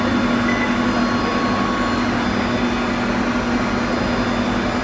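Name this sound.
air conditioner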